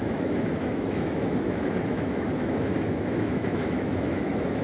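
Long deep-level metro escalator running: a steady, even mechanical rumble from the moving steps and drive.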